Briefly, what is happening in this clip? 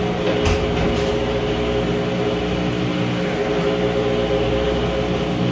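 Washing machine running with a steady mechanical hum.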